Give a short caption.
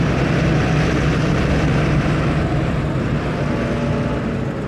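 Fendt Vario tractor with a dumper trailer driving past, its engine running steadily.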